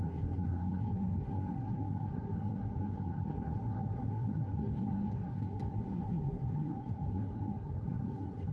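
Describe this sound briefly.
Steady low rumble of a vehicle in motion.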